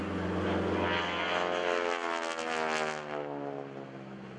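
SNJ-5 Texan's Pratt & Whitney R-1340 Wasp nine-cylinder radial engine and propeller running hard in a dive. Its pitch falls from about one and a half seconds in as the aircraft sweeps past, then the sound fades as it moves away.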